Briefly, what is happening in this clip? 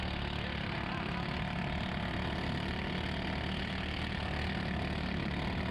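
A fast long-tail speedboat's engine running loud and steady, holding an even pitch.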